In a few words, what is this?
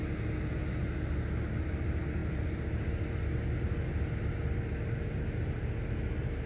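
engine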